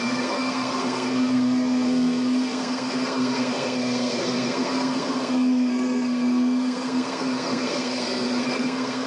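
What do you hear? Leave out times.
Vacuum cleaner running continuously as its floor head is pushed over carpet: a loud, steady motor hum over a rush of airflow, its pitch wavering slightly with the strokes.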